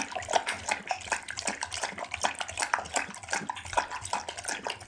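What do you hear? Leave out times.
Pit bull lapping liquid from a glass bowl: rapid, continuous wet laps of the tongue, recorded close up.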